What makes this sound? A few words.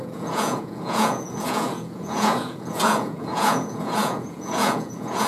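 car engine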